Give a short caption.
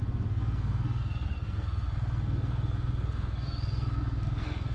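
Royal Enfield Himalayan's 411 cc single-cylinder engine running at low road speed, a steady, even low thump.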